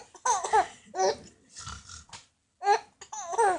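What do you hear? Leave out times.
Baby laughing and babbling in a run of short bursts.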